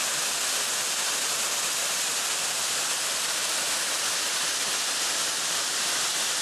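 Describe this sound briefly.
Mountain brook waterfall cascading over rock ledges.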